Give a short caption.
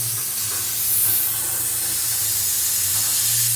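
Tormach 440 CNC mill with a 1/8-inch end mill at 1500 RPM cutting hardened S7 tool steel, under a steady hiss from an air-blast nozzle.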